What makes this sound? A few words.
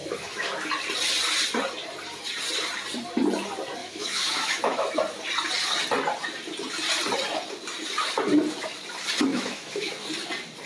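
water splashing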